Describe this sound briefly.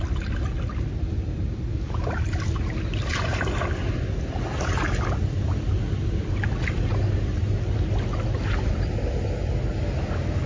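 Muddy lake water splashing and sloshing as a fishing net is hauled up and shaken out by a man wading in it, a string of short splashes over a steady low rumble.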